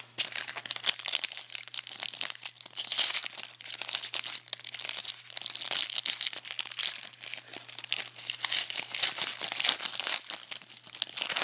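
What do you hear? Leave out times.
Plastic wrapper of a 2009 Upper Deck Champs hockey card pack crinkling and tearing as it is ripped open by hand. The crackling comes in two long bouts.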